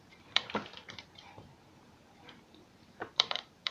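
Soft scattered clicks and handling knocks, a cluster about half a second in and a few more around three and a half seconds.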